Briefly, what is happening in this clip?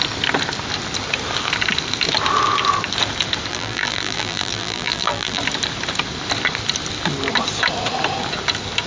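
Hot oil sizzling and crackling in an aluminium mess tin as pieces of cartilage karaage deep-fry, with irregular sharp pops.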